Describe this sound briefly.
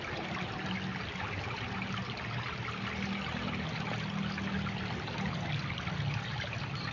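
Steady rush and trickle of shallow seawater washing among coral rocks on the shore.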